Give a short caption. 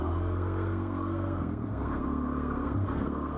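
Suzuki DR-Z400S's single-cylinder four-stroke engine running on rough dirt trail, its pitch rising and falling with the throttle. Clatter and knocks from the bike jolting over the trail run through it.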